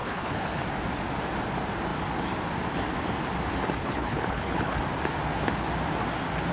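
Steady outdoor city background noise, an even traffic hum. A few short high chirps come in the first second.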